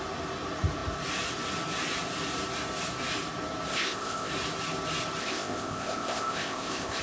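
Chicken drumsticks frying in hot corn oil: a steady sizzling hiss, with one dull thump about a second in.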